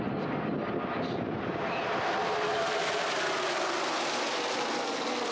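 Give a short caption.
A pack of NASCAR Xfinity Series stock cars with V8 engines passing at full race speed.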